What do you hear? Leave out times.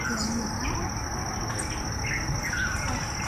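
Birds chirping and calling in many short notes throughout, over a continuous high-pitched insect drone.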